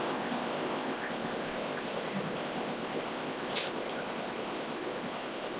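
Shallow stream running steadily around the wader's legs, an even rush of water, with one brief click about four seconds in.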